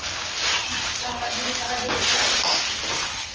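A woman's voice speaking softly and indistinctly, with a single sharp click a little under two and a half seconds in.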